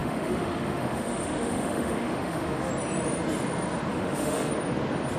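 DART light rail train (Kinkisharyo SLRV) running past close by as it pulls in along the platform, a steady rumble of wheels and traction motors.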